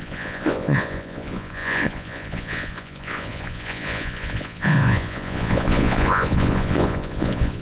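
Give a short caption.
Mountain bike riding a dirt trail: tyre noise and knocking and rattling from the bike, with a few short wordless voice sounds.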